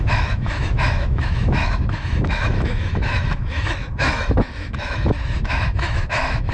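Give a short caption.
A runner panting hard at tempo pace.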